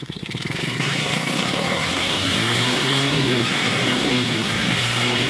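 Small off-road go-kart engine revved up from a pulsing idle about half a second in, then held at high revs with the pitch wavering up and down as the throttle is worked. The kart is propped on a floor jack, so the engine runs without load.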